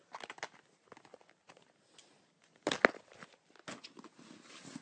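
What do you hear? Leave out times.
Handling noise from a phone being carried while it records: scattered knocks and clicks.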